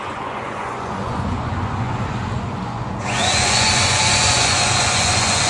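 Chainsaw revving up suddenly a little over halfway through, after a low rumble, then running steadily at high speed.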